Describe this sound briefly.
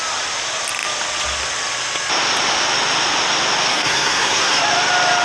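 Outdoor rural ambience: a steady high-pitched drone with a few short bird calls and scattered light clicks and knocks.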